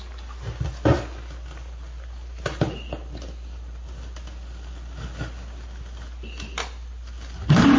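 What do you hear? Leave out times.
Scattered clicks, knocks and rustles from handling a plastic 5-gallon bucket and its lid with a large collard plant in it, under a faint steady low hum.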